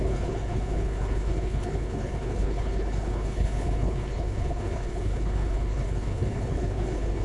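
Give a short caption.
Pesa 218Mc diesel train running at steady speed, heard from on board: a low rumble with a steady engine drone.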